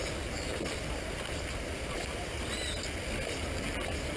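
Wind rumbling on a body-worn camera's microphone outdoors, a steady low noise, with a few faint short high chirps over it.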